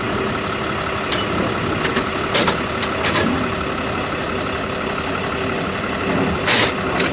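An engine idling steadily, with a few sharp clicks and a louder short burst of noise about seven seconds in.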